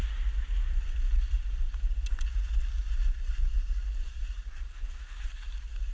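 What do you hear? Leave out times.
Wind buffeting the camera's microphone as it moves downhill on skis, rising and falling in strength, with a faint hiss of skis sliding over snow.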